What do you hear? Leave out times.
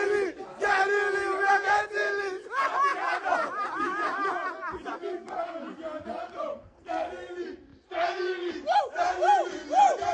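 A group of men shouting and chanting together in excited celebration, their voices overlapping, with whooping calls that rise and fall in pitch.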